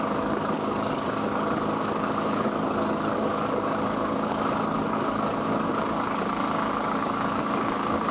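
Bus diesel engine running steadily while the bus drives along, heard from inside near the open door, over a steady hiss of road and wind noise.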